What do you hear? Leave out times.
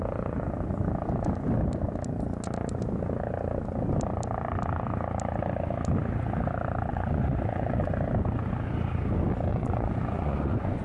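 Eurocopter EC 135 helicopter's rotor and twin turbine engines, growing slowly louder as it comes in to land.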